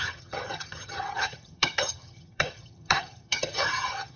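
A metal spoon stirring cooked elbow macaroni and cut-up butter in a pot: repeated stirring strokes, about one every three-quarters of a second, with several sharp clicks of the spoon against the side of the pot.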